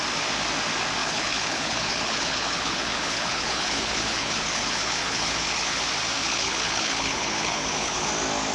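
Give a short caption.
Twin Pratt & Whitney Canada PT6A turboprop engines of a de Havilland Canada DHC-6 Twin Otter floatplane running at taxi power: a steady high turbine whine over propeller noise.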